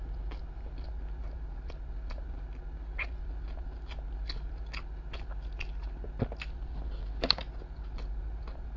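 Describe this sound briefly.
Close-miked biting and chewing of glazed, sprinkle-topped doughnuts, heard as scattered small clicks and mouth sounds over a steady low hum.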